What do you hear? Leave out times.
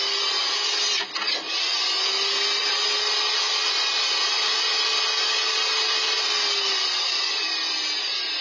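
Portable table saw running steadily.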